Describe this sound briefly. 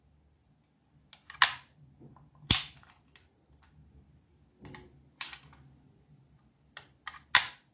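Holga-type plastic 120 film camera being worked by hand: about a dozen sharp plastic clicks and snaps at irregular intervals from its shutter mechanism and controls.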